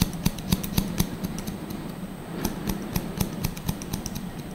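Hairdressing scissors snipping through a held section of hair: faint, quick snips about four a second. They pause for about a second before a second run.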